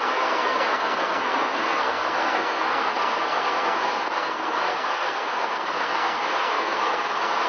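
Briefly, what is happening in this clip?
Heritage railway carriage moving slowly along the line, heard from an open carriage window: steady running noise of the wheels on the rails.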